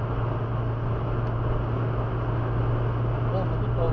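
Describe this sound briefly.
Steady road and engine noise heard inside a car's cabin at highway speed, about 110 km/h, with a constant low hum under the tyre and wind noise.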